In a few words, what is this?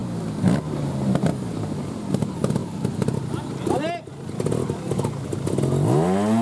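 motorcycle engine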